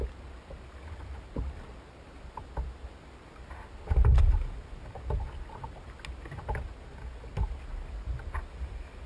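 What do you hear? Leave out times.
Irregular knocks and low thumps of gear and hands against a Hobie fishing kayak's plastic hull as it drifts on open water.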